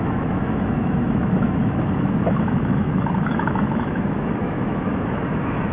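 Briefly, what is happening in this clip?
Harley-Davidson touring motorcycle's V-twin engine running steadily at cruising speed, mixed with road and wind noise.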